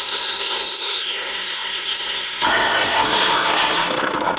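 Angle grinder with an abrasive cutoff disc cutting through a metal plate clamped in a vise: a steady, loud grinding hiss over the motor's whine. About two and a half seconds in, the sound changes abruptly and turns duller.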